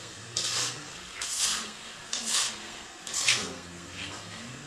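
A steel spoon scraping and clinking against stainless steel plates while rice is served, about six short strokes.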